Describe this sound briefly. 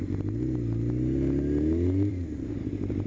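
Honda CBR600F4 motorcycle's inline-four engine accelerating as the bike pulls away.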